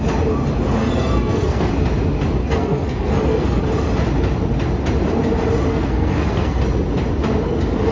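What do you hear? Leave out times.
Alstom R160A subway train running past on the tracks, with wheels clacking over the rail joints and a steady tone.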